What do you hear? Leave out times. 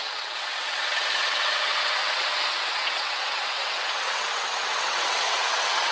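Level-crossing barrier booms lifting.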